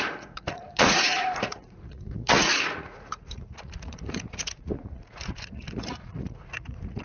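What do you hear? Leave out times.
Benelli M4 12-gauge semi-automatic shotgun firing.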